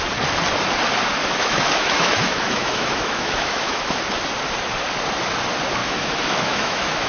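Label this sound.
wind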